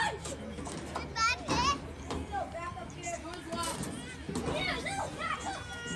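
Indistinct overlapping voices of spectators and players talking and calling out, with a louder high-pitched shout about a second in.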